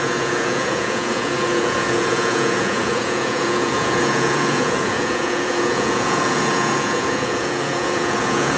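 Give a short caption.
Hoover Caddy Vac upright vacuum cleaner running steadily with a constant motor hum as it is pushed over a rug.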